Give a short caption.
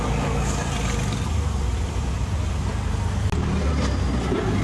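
Road traffic: a motor vehicle's engine running close by, its pitch rising and falling, over steady street noise.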